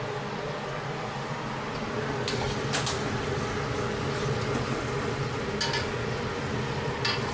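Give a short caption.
Broth boiling in a wok on a gas stove: a steady bubbling hiss with a low hum under it, and a few light clicks and clinks of utensils.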